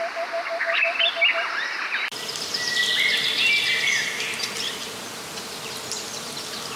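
Natural ambience of birds chirping over an insect-like trill pulsing about seven times a second. About two seconds in it switches abruptly to a different backdrop of birdsong.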